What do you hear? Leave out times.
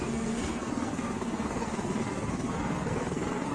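Road traffic passing close by on a bridge roadway: motor scooters, cars and a truck going by, making a steady rushing rumble.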